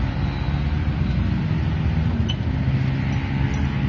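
Small motor scooter engine idling steadily.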